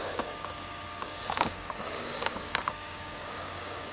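A handful of small, irregular clicks and taps from handling, over a steady electrical hum.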